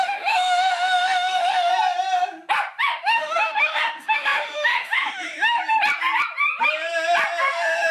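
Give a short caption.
Two Italian Greyhounds howling together in long, wavering howls.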